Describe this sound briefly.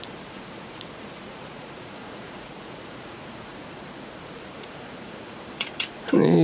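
Small screwdriver turning a screw into a plastic RC servo case: a few faint, scattered clicks over quiet room tone.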